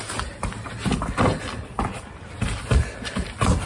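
A football being kicked and trapped on a grass lawn: several dull thuds, the loudest about one and a half seconds in and again near the end, with footsteps on the grass in between.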